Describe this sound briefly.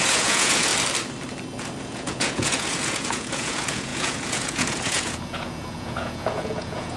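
Kitten scrambling in a crinkly fabric pop-up cat tunnel.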